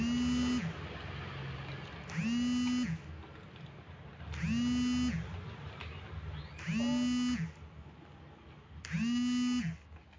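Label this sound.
horn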